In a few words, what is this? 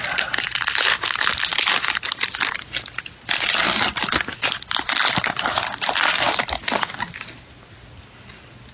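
card pack wrapper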